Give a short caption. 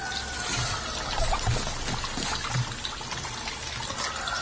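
Wild turkeys pecking seed from a wooden feeder tray and a blacktail fawn eating from a metal pan: scattered small pecks and clicks.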